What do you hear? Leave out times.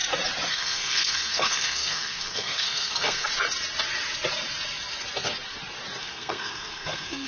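A spatula stirring and scraping a pan of chili paste and spices frying in oil, with a steady sizzle.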